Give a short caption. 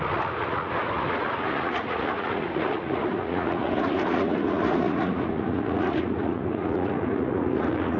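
Jet engines of a formation of KAI T-50B Golden Eagle jets flying past: a loud, steady rushing noise that holds through.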